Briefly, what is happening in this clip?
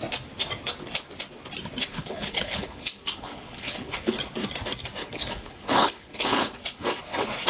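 People eating close to the microphone: irregular wet chewing clicks and mouth smacks.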